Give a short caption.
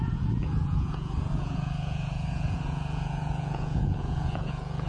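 Indistinct voices over a steady low hum, with occasional sharp clicks.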